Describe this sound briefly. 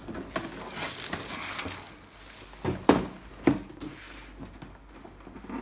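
Plastic shrink wrap crinkling and rustling as it is peeled off a cardboard box.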